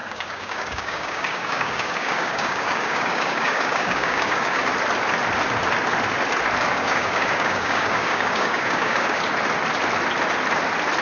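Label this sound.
applause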